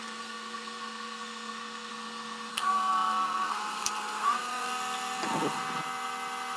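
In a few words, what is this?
film projector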